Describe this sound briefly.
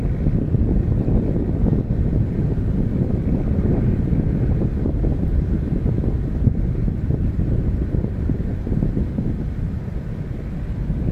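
Wind buffeting the microphone: a loud, steady low rumble with no distinct bangs.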